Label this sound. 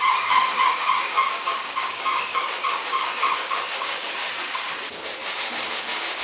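sanding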